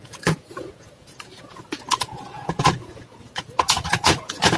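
Irregular sharp clicks and knocks of a laptop motherboard and its plastic base casing being handled and worked loose, several taps spread through, the loudest near the end.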